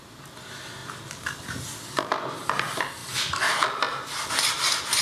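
Axminster Rider No. 62 low-angle jack plane being handled: scattered light metal clicks and knocks as its adjustable mouth is closed up and the plane is set down. In the last couple of seconds comes the rasping of the blade starting to cut wood on the shooting board.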